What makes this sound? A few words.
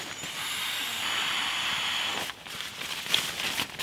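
air mattress pump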